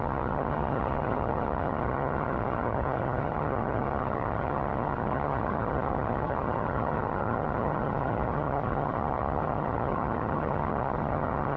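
Steady rushing of water and a raft sliding around the fibreglass bowl of a Whitewater West SuperBowl water slide as it circles the centre funnel.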